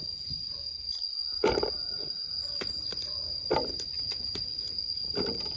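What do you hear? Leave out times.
Slices of boiled bamboo shoot handled and dropped into a clear plastic jar, giving a few soft knocks and rustles.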